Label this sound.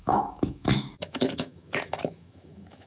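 glue bottle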